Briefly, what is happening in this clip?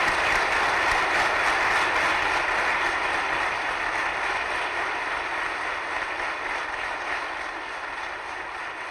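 A large congregation applauding.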